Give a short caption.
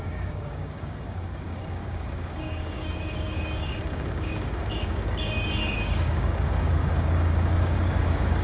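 Vehicles and tractors driving past slowly with a low engine rumble, sounding their horns again and again.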